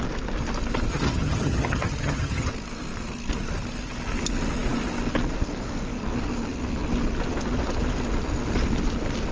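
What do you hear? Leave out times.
Mountain bike descending a dirt singletrack at speed: wind rushing over the bike-mounted camera's microphone, tyres rolling on dirt and grass, and the bike rattling and clattering over bumps in a steady, noisy stream.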